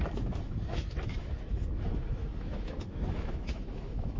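Wind rumbling on the microphone over the noise of a boat at sea, with scattered sharp clicks and knocks from fishing gear being handled on deck.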